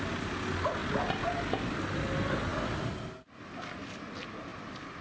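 Street ambience with a vehicle engine running as a low steady hum, cut off abruptly about three and a half seconds in and followed by a quieter street background.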